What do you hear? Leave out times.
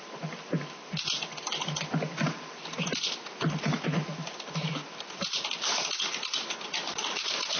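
Typing on a computer keyboard: rapid key clicks in several bursts with short pauses between them.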